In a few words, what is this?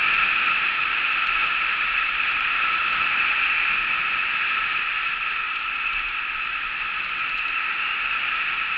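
skiing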